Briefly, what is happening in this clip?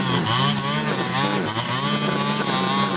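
Stihl FS 120 two-stroke brush cutter cutting tall grass, its engine speed rising and falling under load.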